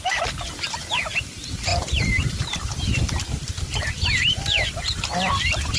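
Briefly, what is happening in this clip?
A flock of domestic geese with their goslings calling while they feed: many short, high, overlapping peeps and chirps, over a low rumble.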